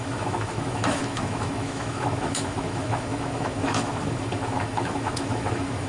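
Steel ladle scooping and pouring thick dal in a kadai: faint wet sounds with a few sharp metal clicks and taps against the pan, spread through the span.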